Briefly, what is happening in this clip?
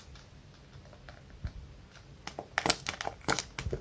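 Rubber inflation bulb of an original Reebok Pump shoe's air bladder being squeezed over and over.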